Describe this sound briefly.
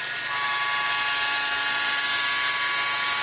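KAMIOKA VMC-800 vertical machining center milling a cone-shaped mold under coolant: a steady high whine from the spindle and cutter.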